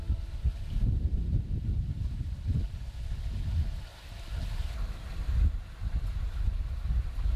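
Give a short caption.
Wind buffeting the microphone: a loud, gusty low rumble that swells and fades irregularly.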